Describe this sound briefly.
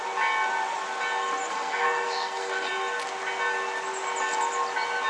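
Church bells pealing, several bells ringing over one another in a continuous steady peal, with a few faint bird chirps.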